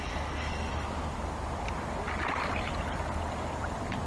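Low sloshing of water around a plastic kayak as a small hooked largemouth bass is brought alongside, with a brief splash about halfway through as the fish comes to the surface.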